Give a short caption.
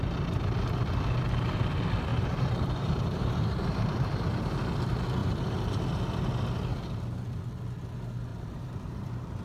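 Mark VII ChoiceWash XT soft-touch car wash, heard from inside the car's cabin: spinning cloth brushes scrub against the body and glass while water sprays over it, over a steady machine hum.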